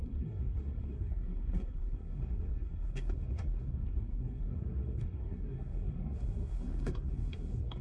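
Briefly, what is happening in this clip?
Chevrolet Colorado Z71 pickup driving, heard from inside the cab.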